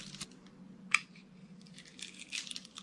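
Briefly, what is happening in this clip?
A dry bar of soap, scored into a grid of small cubes, crunching and crackling as a utility-knife blade and fingertips break the cubes off. It comes in irregular bursts of crackles with short pauses between them, and a few sharp single snaps.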